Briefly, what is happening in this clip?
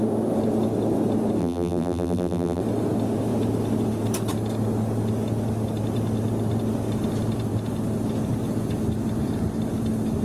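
Saab 2000 turboprop heard from inside the cabin during its take-off run and lift-off.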